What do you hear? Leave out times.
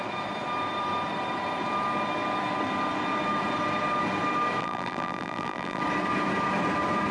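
SBB Re 460 electric locomotive pulling a passenger train past at low speed. Its electrical hum carries several steady tones over the rolling noise and grows louder as it passes.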